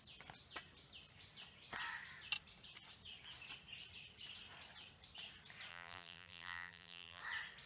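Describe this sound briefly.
Birds chirping outdoors.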